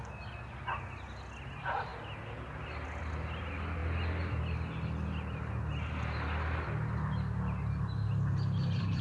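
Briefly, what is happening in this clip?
Outdoor ambience on a windy spring day.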